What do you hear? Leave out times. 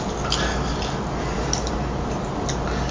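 A knife cutting into a strawberry cream cake, with a few soft, scattered clicks and scrapes over a steady low hum.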